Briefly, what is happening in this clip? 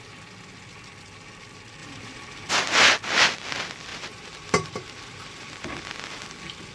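Black plastic spatula stirring and tossing rice noodles in a stainless steel pan.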